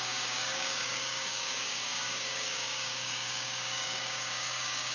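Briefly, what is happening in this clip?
Align T-Rex 250 SE electric RC helicopter hovering: a steady whine from its electric motor and rotor over an even hiss from the spinning blades.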